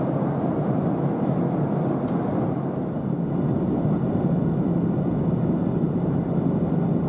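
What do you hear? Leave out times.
Steady in-cabin noise of a Boeing 737-800 in flight on approach: the CFM56-7B engines and the air rushing past the fuselage make a continuous low drone. Its tone shifts slightly a couple of times.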